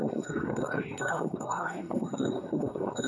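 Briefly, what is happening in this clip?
Side-by-side utility vehicle driving across a rough grassy field: its engine and rattling body are loud throughout, with a steady thin high whine over them.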